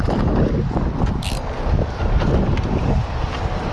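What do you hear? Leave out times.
Wind rumbling on the microphone over sloshing water.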